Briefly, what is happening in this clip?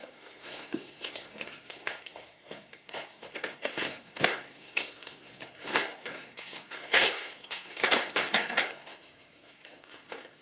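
Drilled timber blocks being handled and pushed onto threaded steel rods: a busy run of clicks, knocks, scrapes and light metallic clinks, in two main spells with sparser clicks after.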